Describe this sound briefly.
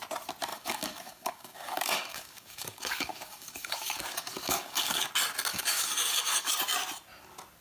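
Cardboard retail box of an Intel Core i7-9700K being opened by hand: a string of clicks, scrapes and sharp snaps of cardboard.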